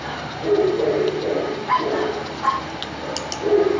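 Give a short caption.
Shepherd-type dog whining and yipping in many short, high-pitched bursts, with a few sharp clicks of a training clicker.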